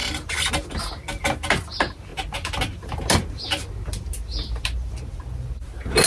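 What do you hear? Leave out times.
Handling noises from work on a bicycle: a few sharp clicks.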